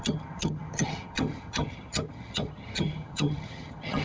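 A hand hammer striking a fishing magnet and the rusty metal stuck to it: about nine sharp blows at a steady pace of roughly two and a half a second, with two lighter taps near the end.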